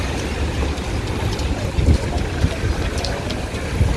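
Outdoor street ambience recorded while walking: a steady, fluttering low rumble of wind on the microphone and distant traffic, with a few faint ticks of footsteps on the pavement.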